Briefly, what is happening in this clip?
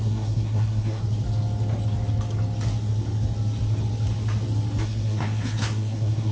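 Tap water running steadily into a stainless sink, a constant hiss over a steady low hum. Scattered short scrapes and clicks come from a blade working over the fish's scales and head as a large-eye bream is scaled and cut.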